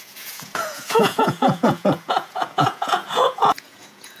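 A person laughing in a run of short chuckles, starting about half a second in and lasting about three seconds.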